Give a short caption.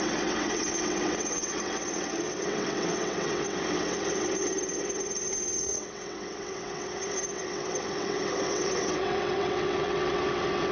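Small bench metal lathe running, its tool cutting the spinning shaft, with a steady high whine.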